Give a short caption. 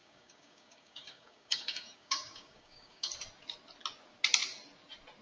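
Sparse, irregular clicks of a computer keyboard and mouse: single keystrokes and button clicks with pauses between them.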